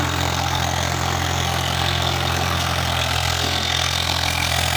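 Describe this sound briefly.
Swaraj 855 tractor's three-cylinder diesel engine running under load, pulling a fully loaded trolley.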